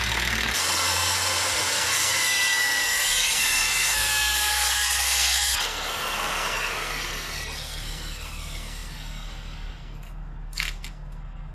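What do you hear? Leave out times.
Cordless circular saw cutting through a wooden board in separate passes.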